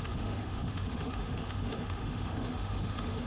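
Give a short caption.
Steady rumble of a road bicycle's tyres rolling on tarmac, with small irregular rattles, picked up through a camera mounted on the bike frame.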